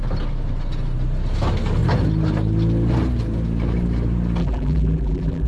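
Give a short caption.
Off-road 4x4 vehicle's engine running under way.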